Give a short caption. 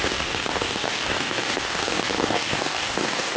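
Heavy rain falling steadily on leaves and rock.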